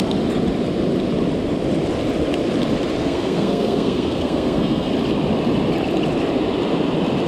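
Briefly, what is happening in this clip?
Sea surf washing in over a pebble beach, with wind buffeting the microphone: a steady, loud rushing noise.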